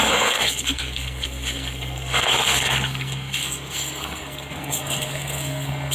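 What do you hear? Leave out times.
Hands digging and scraping through gritty soil mixed with small stones in a shallow planter tray.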